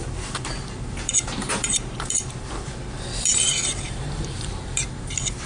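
Metal fork scraping and clinking against a ceramic plate as the last noodles are gathered up: a scattered series of short, sharp clicks, the loudest about three seconds in.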